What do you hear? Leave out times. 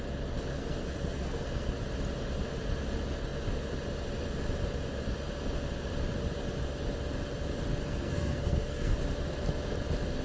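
A 2015 Can-Am Spyder RT three-wheeled motorcycle's three-cylinder engine runs with a steady low hum at cruising speed. Wind noise on the helmet-mounted microphone sits over it throughout.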